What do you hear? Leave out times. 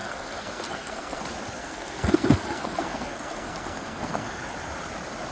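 Muddy, flood-swollen creek rushing steadily, with a few brief knocks near the bank.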